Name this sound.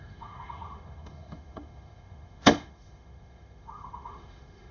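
hatchet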